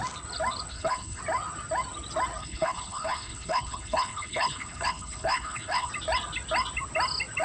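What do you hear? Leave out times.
Lure recording of a white-breasted waterhen (ruak-ruak) call, played to draw birds to the net.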